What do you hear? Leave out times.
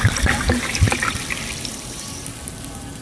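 Water dripping and trickling, with many irregular drops and plips over a soft hiss.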